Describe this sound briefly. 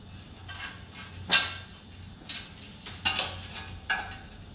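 Metal clinks and clanks from hands working on the stripped steering column of a John Deere 175 riding mower: light scattered taps with a few sharper knocks.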